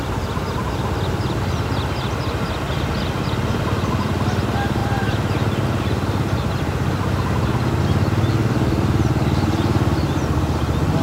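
Low engine rumble of a passing vehicle, slowly growing louder, with birds chirping in short high notes.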